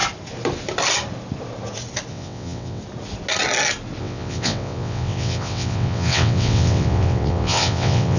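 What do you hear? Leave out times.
Mason's steel trowel scraping and scooping mortar, in a handful of short separate scrapes with quiet between them.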